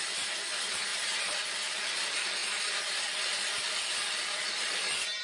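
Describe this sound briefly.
Makita oscillating multi-tool with a 1.7 mm diamond-grit blade grinding old grout out of the joints between floor tiles.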